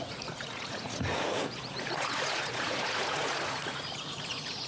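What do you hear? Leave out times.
Water splashing and sloshing in bursts as a brown bear swims and wades.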